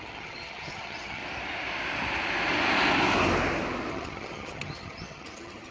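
A car passing close by on the road. Its tyre and engine noise swells, is loudest about three seconds in, then fades away.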